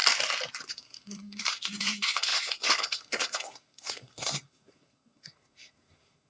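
A hockey card pack's wrapper being torn open and crinkled by hand, in crackling stretches through the first half and two short rustles about four seconds in.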